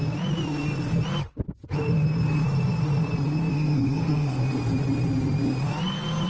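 Electric random orbital sander running against a black walnut frame: a steady motor whine whose pitch wavers slightly. The sound cuts out for about half a second, roughly a second in.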